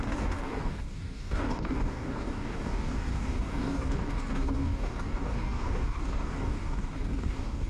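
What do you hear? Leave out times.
Mountain bike ridden fast down a dirt and gravel flow trail: a steady rumble of wind on the camera microphone and tyres on loose dirt.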